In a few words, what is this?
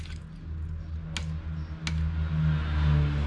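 spoon on bowl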